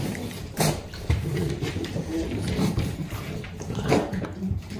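French bulldogs grunting and sniffing close up, with two short, sharp sniffs: about a second in and again near four seconds, as a dog's nose comes right up to the microphone.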